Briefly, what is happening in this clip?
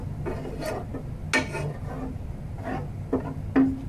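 Wooden spoon scraping and tapping against a non-stick frying pan while stirring semolina in ghee: irregular short knocks and brief scrapes over a low steady hum.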